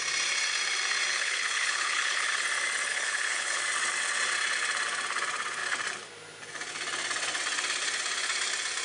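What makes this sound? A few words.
wood lathe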